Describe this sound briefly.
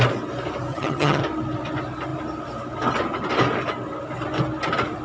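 Caterpillar tracked excavator working: the engine runs steadily with a constant whine.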